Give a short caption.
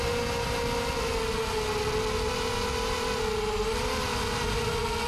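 Six brushless motors spinning 5x4 bullnose propellers on a 330-size FPV hexacopter in flight.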